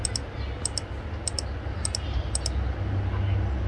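Sharp double clicks of playback controls stepping through CCTV footage frame by frame, five of them about half a second apart that stop near the end, over a low steady hum.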